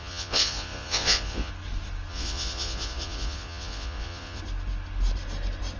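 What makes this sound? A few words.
marker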